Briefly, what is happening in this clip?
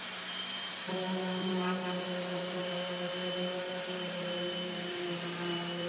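Craftsman orbital sander running on a wooden boat rail with a vacuum hose attached to draw the dust through its pad. Its tone shifts and drops out briefly as it is pressed and moved.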